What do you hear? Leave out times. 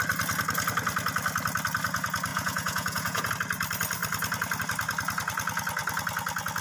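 Quick G600 two-wheel hand tractor's single-cylinder diesel engine running steadily with a rapid, even chug while the tractor works through flooded paddy mud.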